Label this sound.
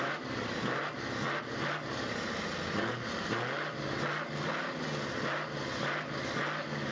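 truck engine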